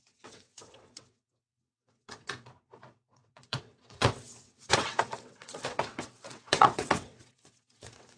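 Scattered clicks and knocks of a cable and its plugs being handled against a console and workbench.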